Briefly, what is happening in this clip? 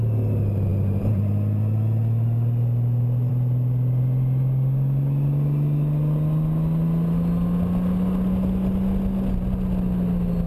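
Honda Gold Wing motorcycle engine heard from the rider's seat, its note rising and falling again and again as the throttle is rolled on and off through the curves.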